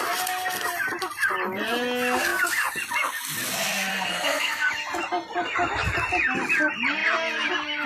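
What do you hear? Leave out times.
Flock of Light Brahma chickens clucking and calling, many short calls overlapping without a break.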